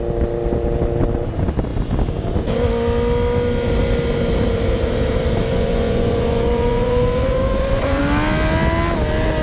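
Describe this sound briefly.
Motorcycle engine under way, the revs climbing and dropping back at each gear change several times.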